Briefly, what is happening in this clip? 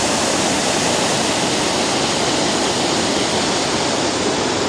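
Steady rush of water pouring over a low stepped river weir, an even hiss of falling water.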